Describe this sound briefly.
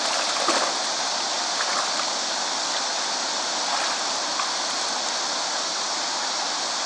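Steady rushing of a fast-flowing river current.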